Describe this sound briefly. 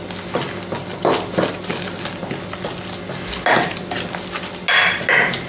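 Wooden spoon stirring and mashing a wet raw mince mixture in a bowl.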